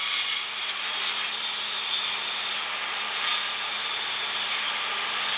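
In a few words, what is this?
band saw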